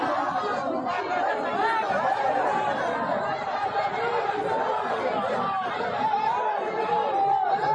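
A large crowd of people all talking at once: a loud, continuous hubbub of many overlapping voices in which no single speaker stands out.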